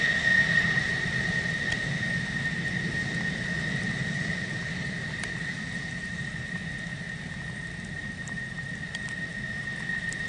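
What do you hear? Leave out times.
High-pitched whine of F-16 jet engines running at idle on the ground, over a steady rush of engine noise.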